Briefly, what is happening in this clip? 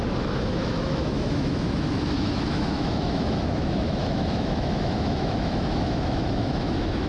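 Loud, steady wind noise on the camera's microphone from the airflow of a Squirrel Aura 2 wingsuit in fast flight.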